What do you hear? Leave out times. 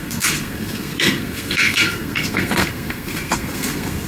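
Horizontal venetian blind being handled and hung back up: irregular clacks and clicks of the slats and top rail knocking together, about a dozen sharp knocks spread out at uneven intervals.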